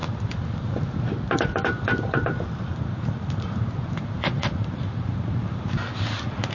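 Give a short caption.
Metal camping pot clinking as it is handled.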